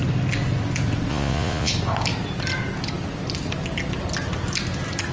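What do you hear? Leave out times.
Baby macaque chewing steamed egg, with many small wet mouth clicks and smacks.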